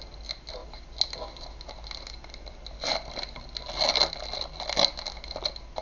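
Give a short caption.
Foil booster-pack wrapper crinkling and crackling faintly as hands tear it open and work the cards out.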